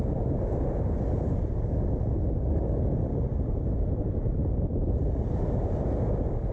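Steady, loud wind on the microphone, a low rumble without a break.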